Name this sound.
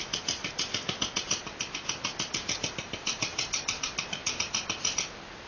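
flintknapping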